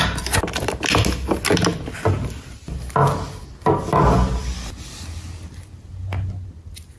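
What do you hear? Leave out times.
Hands handling the plastic chassis of a toy RC car, opening the battery-compartment cover and taking hold of the battery and its wire lead.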